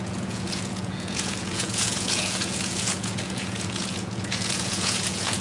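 Clear plastic snack packet crinkling and rustling irregularly as it is handled and opened and a block of puffed snack is pulled out.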